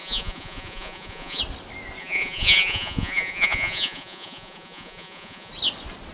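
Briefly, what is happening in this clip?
Small bird calling.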